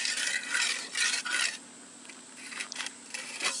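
Steel mason's trowel scraping and smoothing wet concrete on top of a filled cinder block: several short, quick strokes in the first two seconds, then quieter with a few faint clicks.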